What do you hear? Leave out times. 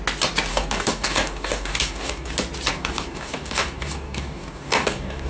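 A deck of tarot cards being shuffled by hand: long runs of quick, crisp card flicks, pausing briefly a few times between bouts of shuffling.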